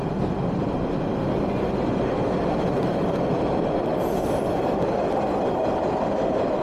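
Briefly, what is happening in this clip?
MBTA Orange Line subway train running on the rails.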